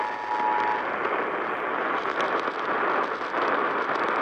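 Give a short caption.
Emergency Alert System tones from a Sangean CL-100 radio's speaker on AM. First come two short bursts of the SAME data header's two-tone warble.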